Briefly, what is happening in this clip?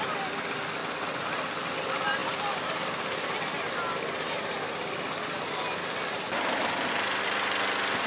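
A gas-engine inflator fan runs steadily, blowing air into a hot-air balloon envelope during cold inflation, with voices in the background.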